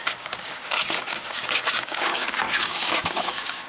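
Small cardboard phone box being opened by hand: cardboard scraping and rustling as the lid is worked off, with many quick clicks and taps.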